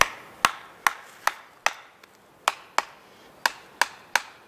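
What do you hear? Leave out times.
Batoning.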